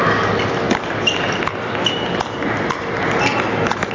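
Sandpaper table tennis rally: the ball clicking off the table and the sandpaper bats about twice a second, irregularly, over a steady murmur of a large hall. A few short high squeaks come in between the hits.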